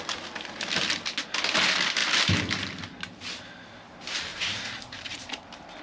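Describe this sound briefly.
Plastic snack packaging and trash bags crinkling and rustling as they are picked up and shifted.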